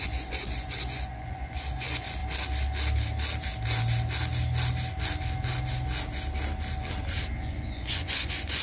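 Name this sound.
nail file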